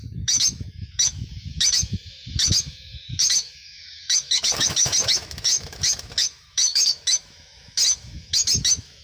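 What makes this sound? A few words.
lovebird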